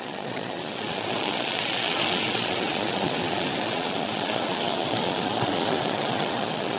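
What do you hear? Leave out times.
Ocean surf breaking and washing over a cobble beach: a continuous rush that swells and eases as successive waves come in.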